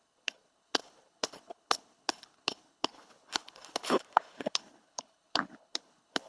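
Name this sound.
mallet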